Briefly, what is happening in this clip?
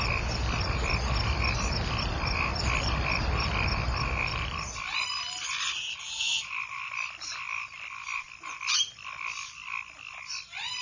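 A chorus of frogs croaking steadily.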